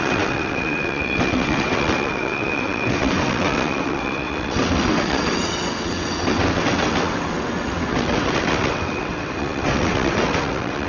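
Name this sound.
freight train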